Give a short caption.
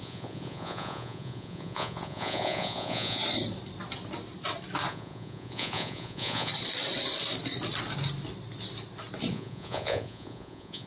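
A small blade scraping and slicing through packing tape on a cardboard parcel, with tape and paper rustling and tearing in short scratchy strokes that come and go.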